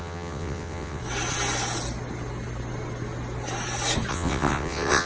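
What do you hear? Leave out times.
Two house cats squabbling at a wooden chair over a steady low hum.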